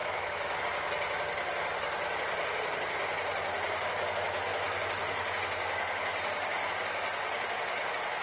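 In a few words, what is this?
scooter engine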